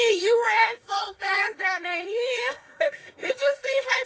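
A high-pitched voice making a run of wordless, drawn-out sounds. Several are held for about a second at a steady pitch, with short breaks between them.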